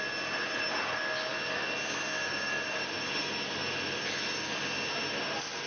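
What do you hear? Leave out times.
CNC milling machine cutting an injection-mold plate with an end mill under flood coolant.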